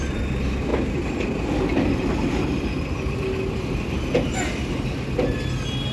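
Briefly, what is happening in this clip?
Freight train wagons rolling past close by: a steady rumble of steel wheels on the rails, with irregular sharp clacks as the wheels pass over rail joints.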